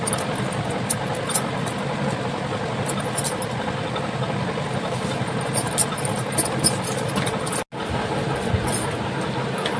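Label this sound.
sewing machine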